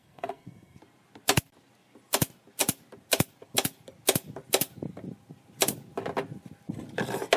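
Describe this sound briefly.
Pneumatic brad nailer firing about eight shots at uneven intervals, a sharp crack each, driving brads through pine pallet slats into a box frame.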